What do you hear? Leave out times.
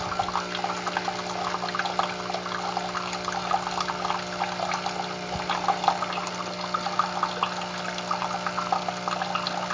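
Bunn My Cafe single-serve coffee maker running a brew cycle: water moving and heating inside the machine, a constant crackling wash of water over a steady low hum.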